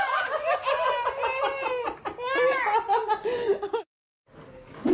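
Baby giggling and squealing in high-pitched bursts, which break off about four seconds in. A moment of silence follows, then other sound starts near the end.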